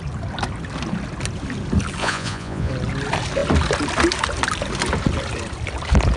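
Seawater streaming and dripping off a mesh fish trap as it is hauled out of the sea over the side of an outrigger boat, with scattered knocks and scrapes of the trap's frame against the boat. A heavier low thump comes near the end.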